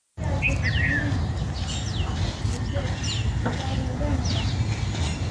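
A bird repeating a short, high whistle that slides downward, about once a second, over a steady low rumble.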